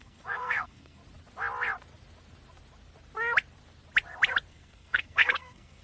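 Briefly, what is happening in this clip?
Common quail calling over and over.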